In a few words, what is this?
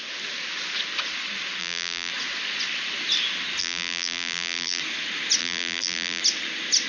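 golf drive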